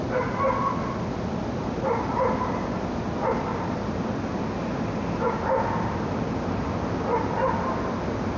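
A dog barking, single and double barks five times over about eight seconds, over a steady hiss.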